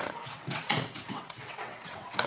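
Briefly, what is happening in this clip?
Golden Retriever and Maltese playing, their claws clicking and scrabbling irregularly on a hardwood floor.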